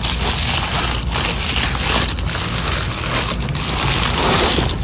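Reflectix foil-faced bubble insulation, cut as a windshield cover, crinkling and rustling as it is folded up by hand.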